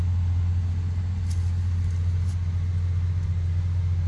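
Steady low hum of a running engine, unchanging throughout, with a few faint clicks.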